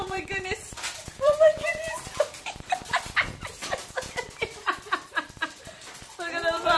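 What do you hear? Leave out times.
Small dogs in a pet carrier whining and yipping in high, wavering cries, among clicks and rattles as the carrier is handled.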